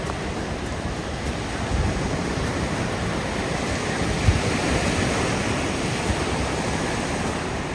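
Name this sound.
ocean waves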